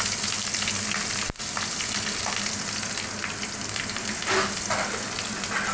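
Nigella seeds and green chillies sizzling in hot oil in a steel kadai, with the metal spatula clicking and scraping against the pan as they are stirred. A steady low hum runs underneath.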